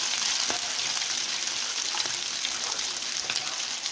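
Tuna and oat patties frying in hot vegetable oil in a skillet, on their second side: a steady sizzle with a few scattered pops.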